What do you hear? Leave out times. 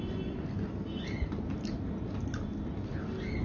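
Eating with the fingers from a stainless steel plate: soft chewing and scattered clicks as the fingers scrape rice and curry off the plate.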